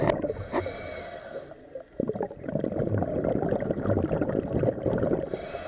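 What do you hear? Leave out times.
Scuba regulator breathing heard underwater: a short hiss of inhalation.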